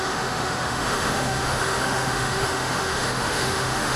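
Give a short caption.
RC plane's motor and propeller running steadily in flight, heard from on board, with a slightly wavering pitch over a constant rush of wind.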